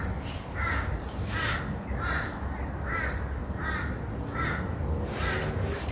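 A bird calling faintly over and over, short calls repeated about every three-quarters of a second.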